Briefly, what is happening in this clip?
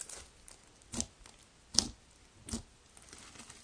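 Thick slime being pressed, squeezed and pulled by hand, giving irregular sharp crackles and pops.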